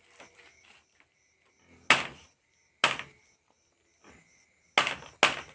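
Knife chopping raw meat on a wooden log chopping block: four loud chops, the last two in quick succession near the end, with lighter knocks between.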